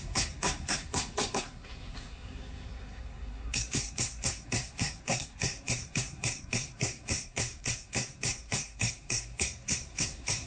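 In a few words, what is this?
hammer and chisel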